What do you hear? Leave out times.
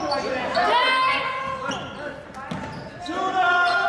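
Echoing school-gym game sound: a basketball dribbling on a hardwood court amid shouting voices from players and spectators.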